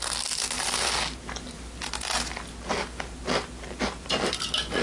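Toasted bread crunching as it is bitten and chewed close to the microphone: a loud crackling crunch about a second long near the start, then a run of shorter, irregular crunches.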